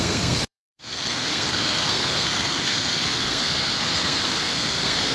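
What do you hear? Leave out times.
Creek water rushing down small cascades and chutes over smooth rock slabs, a steady rush.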